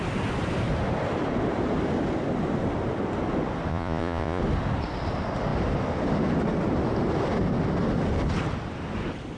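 Whitewater rapid rushing and crashing around a kayak, heard from close to the water, with wind on the microphone. It builds to its loudest a little past halfway, then drops off sharply near the end.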